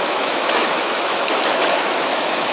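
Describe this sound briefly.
Steady rush of a fast whitewater river.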